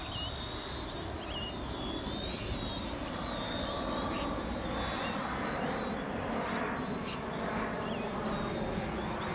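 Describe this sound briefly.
Parrot AR.Drone quadcopter in flight: its electric rotors whine steadily, the pitch slowly rising and falling as it is steered about.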